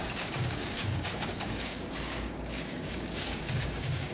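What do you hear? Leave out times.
Coarse salt being sprinkled and patted by gloved hands onto a whole fish in a stainless steel bowl: a light, irregular patter of grains with a few soft, low thuds from the patting.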